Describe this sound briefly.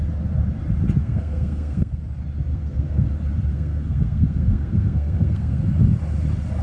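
Dump truck's engine running as it drives along a dirt quarry track: a steady low rumble.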